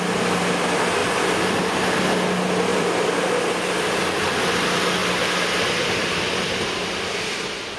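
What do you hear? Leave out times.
A Virgin Voyager diesel multiple unit's engines running as it moves off. After a cut, a Class 150 Sprinter diesel unit's engines run loudly as it moves along the platform under the station roof, with a rising whine just after the cut.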